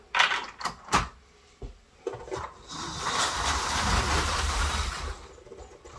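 A few sharp plastic clicks in the first second or so, then from about three seconds a Lego 9V-track train running: the steady hum of its Power Functions motor, fed through a rewired 9V motor's pickups, with the rattle of wheels on plastic track, dipping briefly near the end.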